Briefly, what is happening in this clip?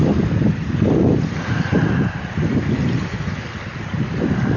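Wind buffeting the microphone in a strong, gusting low rumble, over small lake waves washing onto the shore.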